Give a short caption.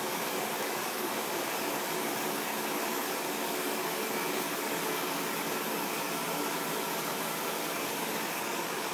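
Foam-cutting machine running steadily.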